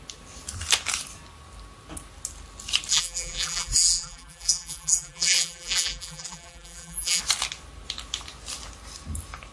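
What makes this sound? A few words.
piping bag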